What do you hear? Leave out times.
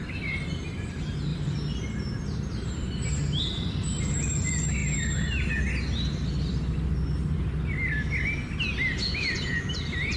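Birds chirping and singing in overlapping calls and quick trills, coming in bursts, over a steady low hum.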